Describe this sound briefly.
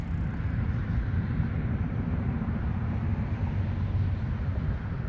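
Wind buffeting the microphone, a steady low rumbling noise.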